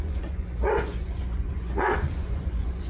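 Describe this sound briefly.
Young puppies barking in short, sharp yaps while playing.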